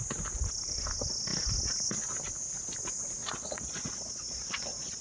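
Steady high-pitched insect chorus, with irregular footsteps on a forest path covered in dry pine needles.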